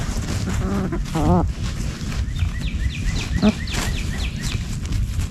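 Chickens foraging in dry leaves and compost: a hen's short wavering call about half a second in, over scattered scratching and rustling in the leaf litter. A quick run of about nine short, high, falling bird chirps comes in the middle.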